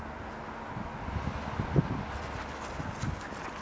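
Steps crunching and thudding through deep snow, a run of soft thuds with the loudest about halfway through, then sharper, crisper crunches toward the end.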